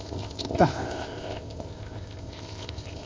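Running water pouring and trickling while squid tentacles are rubbed clean under it, with a single sharp knock about half a second in.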